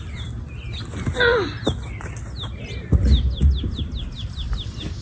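A songbird singing a rapid series of short, downward-sliding chirps, speeding up as it goes, with a few low thuds around the middle.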